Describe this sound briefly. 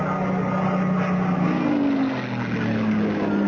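A motor vehicle's engine running close by, a loud steady low hum whose pitch slides a little up and down.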